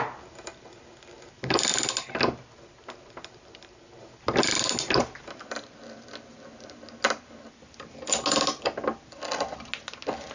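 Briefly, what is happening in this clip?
A threading die cutting threads on aluminium rod clamped in a bench vise, turned by a wrench in short strokes.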